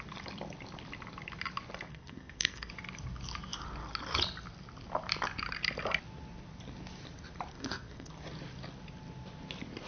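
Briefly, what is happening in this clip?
Close-miked chewing of pizza with wet mouth clicks and smacks, coming in scattered bursts.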